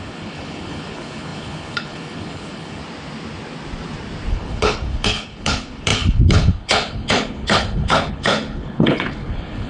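A mallet tapping a short length of pipe set over the stud of a new engine mount, driving the mount up onto its locating pin on a Toyota 2H diesel engine block. About a dozen quick sharp taps, roughly three a second, come in the second half, one landing with a heavier thump.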